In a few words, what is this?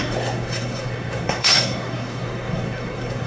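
metal clink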